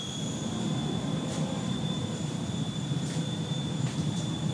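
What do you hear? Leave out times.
Cicadas droning steadily at a high, unbroken pitch, with occasional footsteps on the trail.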